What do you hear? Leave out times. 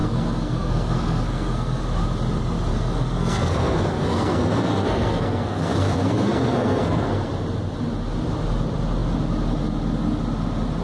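1992 Chevrolet 1500 pickup's 4.3-litre V6 idling steadily.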